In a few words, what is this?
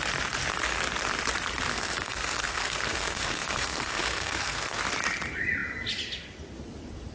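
rain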